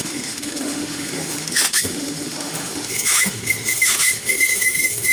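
Horizontal flow-wrap packing machine running as it wraps USB cables in plastic film: a steady mechanical hum, joined about halfway through by a thin high whine. A few short clicks come at irregular intervals.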